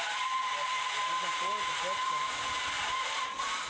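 Corded electric drill spinning an abrasive disc against rusty steel, a steady motor whine over a grinding hiss as it strips surface rust. The sound eases off briefly near the end.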